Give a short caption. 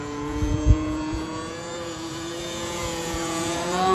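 Brushless electric motor and propeller of a Flex Innovations Yak 55 RC aerobatic plane running on a 6S battery.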